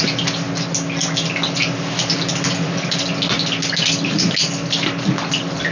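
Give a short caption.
Water splashing and dripping at an open ice-fishing hole, with many small scattered wet taps, over a steady low hum.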